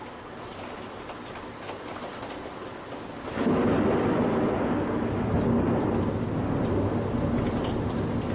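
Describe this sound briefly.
Heavy rain, with drops ticking on the window glass.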